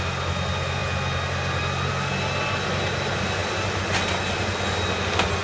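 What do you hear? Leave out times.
Liebherr R 984 mining excavator running steadily under working load as it digs and swings: a deep diesel drone with a steady high whine over it.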